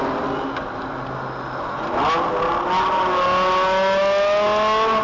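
Car engine accelerating hard: its pitch climbs steadily for about three seconds, then drops back as it shifts up a gear.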